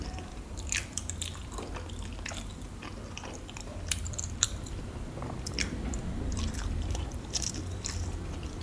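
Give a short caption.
Close-miked chewing of soft sweets: many irregular wet clicks and mouth smacks, over a low steady hum.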